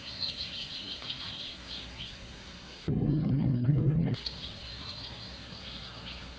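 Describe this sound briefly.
Small birds chirping in many short, high, quick calls and trills.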